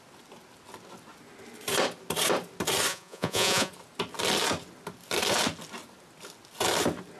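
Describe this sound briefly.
A chef's knife chopping onion on a plastic chopping board.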